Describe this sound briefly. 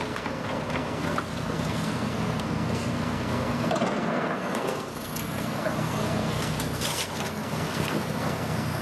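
Heavy diesel excavators running steadily with hydraulic whine, working a telescopic-arm clamshell grab.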